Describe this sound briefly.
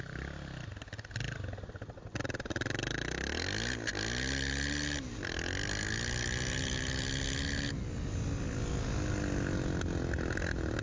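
Yamaha Serow's single-cylinder four-stroke engine revving through a homemade tin-can extension taped over the muffler outlet, rising and falling in pitch again and again.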